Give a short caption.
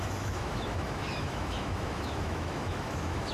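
Small songbirds chirping.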